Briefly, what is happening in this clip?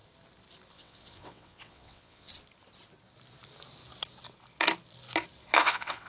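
Scattered light clicks and rustles of handling.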